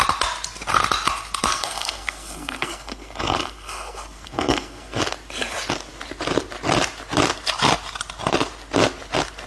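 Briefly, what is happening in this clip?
A person biting into and chewing a block of frozen ice, with loud, sharp crunches coming again and again at an uneven pace, broken by short pauses.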